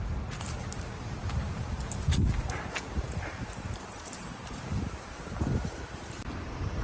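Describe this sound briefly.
Footsteps on pavement and handling of a handheld phone as someone walks, heard as irregular low thumps.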